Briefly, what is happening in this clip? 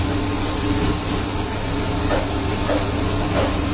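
Steady whirring hum of an induction cooktop running under a covered pan of simmering curry.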